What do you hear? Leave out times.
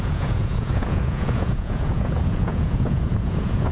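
Wind buffeting the microphone of a moving motorcycle, a steady low rumble of wind and road noise.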